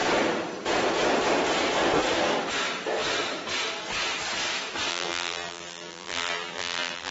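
Hammer blows on sheet steel car body panels: a rapid run of loud metallic strikes that slows to about two strikes a second near the end.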